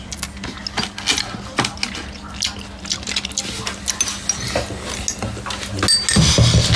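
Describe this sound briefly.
Cooked clam shells clicking and clinking against each other and the stainless steel bowl as a hand picks through them.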